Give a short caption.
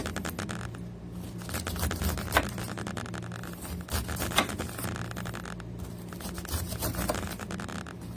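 Large kitchen knife sawing the rind off a whole pineapple: a dense, crackling scrape as the blade works down through the tough skin, with a few sharp knocks of the blade against the cutting board. A steady low hum runs underneath.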